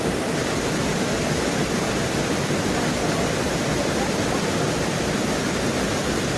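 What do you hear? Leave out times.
Waterfall rushing: a loud, steady noise of water pouring over rocks into a pool.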